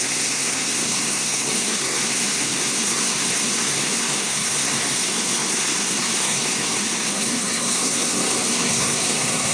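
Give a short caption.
Woodland Mills HM122 portable bandsaw mill's 7 hp single-cylinder gasoline engine running steadily under load as its band blade cuts along a sycamore slab.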